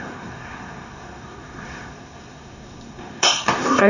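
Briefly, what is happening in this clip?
Steel spoon clinking against a pressure cooker and plate while serving, three sharp clinks in quick succession.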